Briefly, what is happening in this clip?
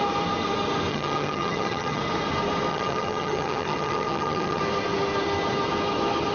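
Rotary carpet-extraction wand working across carpet under vacuum suction: a steady loud hiss with a constant whine of several high tones over it.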